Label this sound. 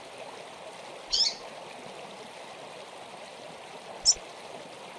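seedeater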